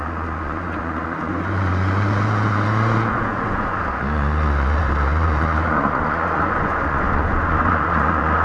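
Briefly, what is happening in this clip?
Stock exhaust of a Hyundai i20 Elite 1.2 four-cylinder petrol engine while driving, heard from just under the rear bumper.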